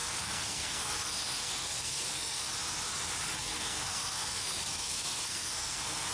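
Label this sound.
spray gun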